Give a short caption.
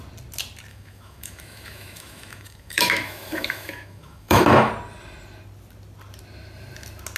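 Eggs being cracked into a ceramic bowl.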